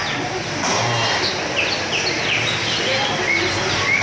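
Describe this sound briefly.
Small birds chirping with many short, quick chirps throughout, over a faint steady low hum.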